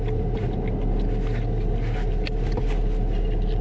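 Car engine idling, a steady low hum heard from inside the cabin, with a couple of small clicks about halfway through.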